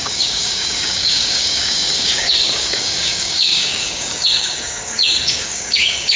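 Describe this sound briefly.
Tropical rainforest ambience: a steady high-pitched insect drone.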